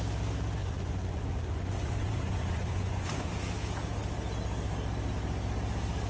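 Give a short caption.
Lobster boat's engine running steadily underway, a low drone over the rush of water along the hull. A few sharp knocks sound on deck now and then.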